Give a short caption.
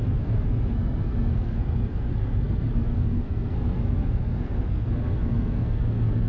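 Steady low drone of a Suzuki Hustler kei car cruising at expressway speed, heard from inside the car: tyre and road rumble with an even engine hum, echoing off the walls of a long road tunnel.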